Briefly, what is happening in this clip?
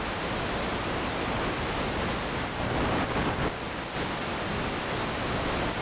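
Steady loud rushing of wind over the microphone of a camera riding on a Multiplex EasyStar 2 RC plane in flight, with a faint low hum underneath.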